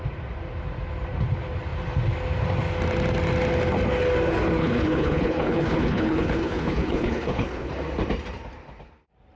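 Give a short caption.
Sangi Railway electric train, set 803F, passing close by.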